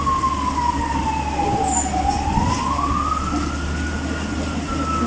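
Fire truck siren wailing: a single tone that glides slowly down, rises again about two seconds in, then starts falling once more.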